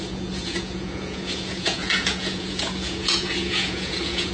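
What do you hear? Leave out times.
Disposable gloves being pulled on and a plastic tub handled on a table.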